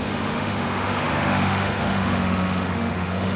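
Fire truck engine running as the truck drives past close by, a steady low drone that grows louder as it nears.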